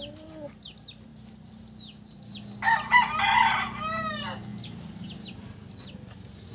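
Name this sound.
rooster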